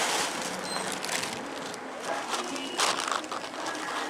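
Outdoor street noise, a steady hiss, with one sharp knock about three seconds in.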